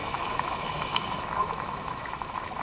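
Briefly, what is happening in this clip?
Scuba diver breathing underwater through a regulator.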